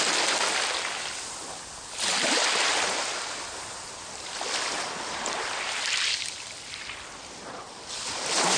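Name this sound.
ocean waves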